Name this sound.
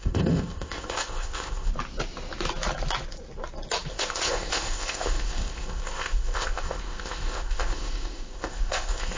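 shrink wrap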